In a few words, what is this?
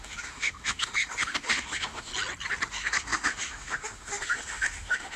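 duck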